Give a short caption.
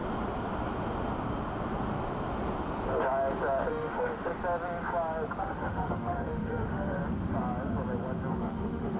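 Boeing 747-400 jet engines running at taxi power as the jet turns onto the runway: a steady, broad noise heavy in the low end that does not rise or fall.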